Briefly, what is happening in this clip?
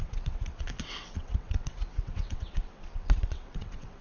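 Typing on a computer keyboard.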